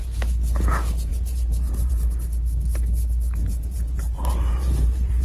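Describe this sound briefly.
Cat purring steadily as it is stroked.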